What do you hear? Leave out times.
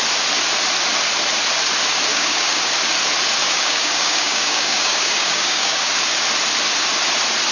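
Steady rush of a tall waterfall pouring and splashing down a steep, tiered rock face, without change.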